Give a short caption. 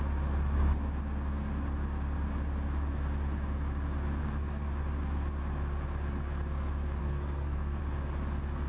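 Cessna 172P's four-cylinder Lycoming engine and propeller droning steadily at cruise power in level flight.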